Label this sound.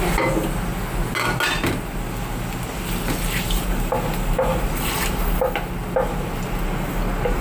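frying pan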